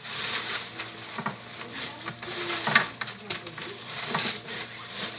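Food cooking in a pot with a steady hiss, and a utensil clicking and scraping against the pot as it is stirred.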